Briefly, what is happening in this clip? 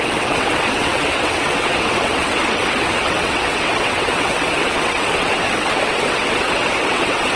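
White-water mountain stream cascading over boulders below a waterfall: a steady, unbroken rush of water.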